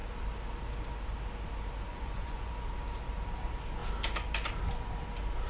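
Computer mouse and keyboard clicks while working in CAD software: a few sparse clicks, then a quick cluster about four seconds in. A brief hissing rush comes near the end.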